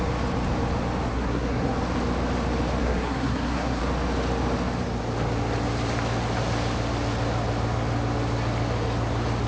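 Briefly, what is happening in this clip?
Fishing boat's engine running steadily under way, with wind and water rushing past the hull.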